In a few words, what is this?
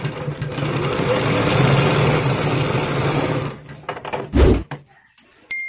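sewing machine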